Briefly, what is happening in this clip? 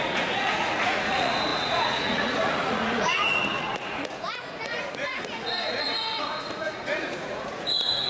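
Hubbub of spectators and coaches shouting in a large echoing gym during wrestling bouts.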